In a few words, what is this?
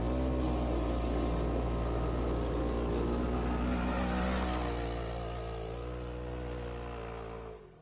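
UTV engine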